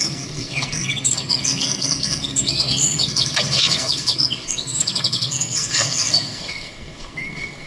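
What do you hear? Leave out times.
Small birds chirping and singing in repeated short trills.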